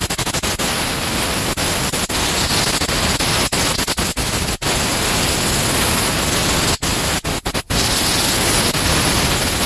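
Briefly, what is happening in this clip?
Steady machine hum with several fixed whining tones.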